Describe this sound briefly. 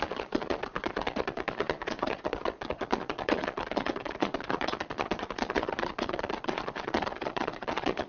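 Many horses galloping: a dense, irregular clatter of hoofbeats on hard ground.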